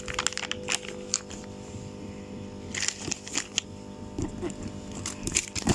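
Plastic crinkling and rustling in irregular spells as a soft plastic pack of baby wipes and a clear plastic bag are handled, with a few sharper crackles; the loudest comes near the end.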